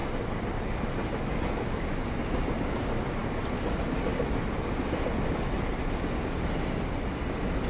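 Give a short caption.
A train running on the tracks below, giving a steady rumble of wheels on rail.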